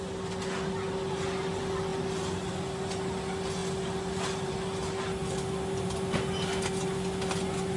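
Steady hum of workshop machinery, with a constant droning tone. Scattered light clicks and knocks come through it at irregular moments.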